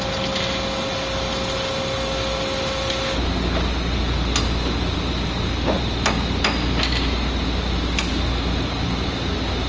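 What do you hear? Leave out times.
Factory machinery hums steadily with a held tone.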